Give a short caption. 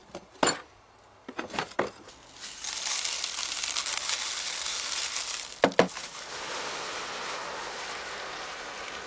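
Metal parts of an old hand grinder clink and clatter as they are handled and dropped into a plastic tub, in several quick runs of clinks.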